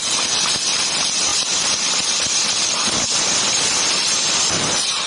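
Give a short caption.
Laser cutting machine cutting sheet metal: a loud, steady hiss of assist gas jetting from the cutting head's nozzle through the cut.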